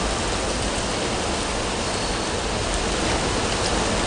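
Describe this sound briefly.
Steady heavy rain falling, with two short low rumbles of thunder.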